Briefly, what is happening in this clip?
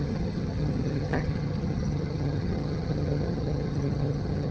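Single-engine training airplane's engine and propeller droning steadily, heard inside the cockpit.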